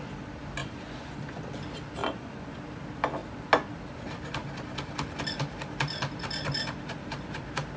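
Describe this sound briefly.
Garlic being smashed and peeled on an end-grain wooden cutting board.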